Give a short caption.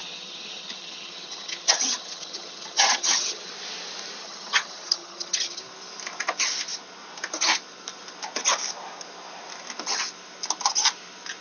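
Cordless drill/driver backing sheet-metal screws out of a package AC unit's access panels in short bursts, with sharp metallic clicks and clatter between them, about a dozen in all.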